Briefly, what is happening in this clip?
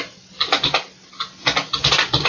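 Keystrokes on a Commodore VIC-20's full-travel keyboard as a LOAD command is typed, clicking in several quick runs with short pauses between them.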